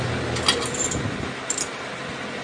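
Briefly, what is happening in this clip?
A few sharp metal clinks as a steel gear and splined shaft are handled and fitted together by hand, over steady workshop noise.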